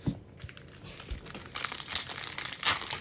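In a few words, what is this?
foil wrapper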